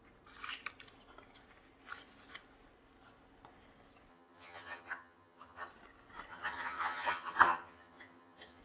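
A deck of plastic-coated playing cards being handled, with scattered rustles and clicks of the cards. A denser run of rustling builds near the end and peaks in one sharp crack of the cards.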